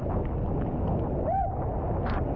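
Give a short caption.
Loud, steady rush of Empress Falls pouring after rain, with wind buffeting the microphone.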